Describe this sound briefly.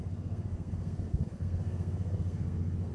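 Steady low drone of a fishing boat's running machinery.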